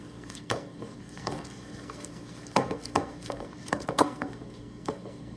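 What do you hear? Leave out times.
Metal spoon stirring a thick glue and baking-soda mixture in a plastic tub, giving irregular clicks and knocks as it strikes the container.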